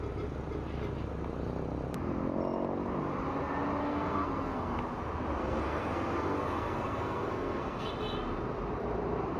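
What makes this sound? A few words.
motorcycle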